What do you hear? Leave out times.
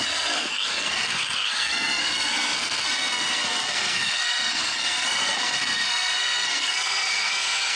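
Electric drill-mixer with a paddle running steadily, stirring mortar in a plastic bucket; its whine dips in pitch a few times as the paddle meets the thick mix.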